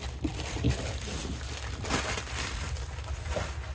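Packaging crinkling and rustling on and off as items are handled and moved aside, with a few light ticks.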